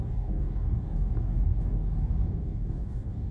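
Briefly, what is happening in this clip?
Car cabin noise while driving on a wet road: a steady low rumble of engine and tyres.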